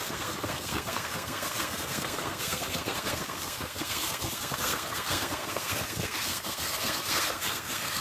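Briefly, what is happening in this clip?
Wind buffeting the microphone on the open deck of a moving boat, over the wash of water along the hull and the boat's running noise.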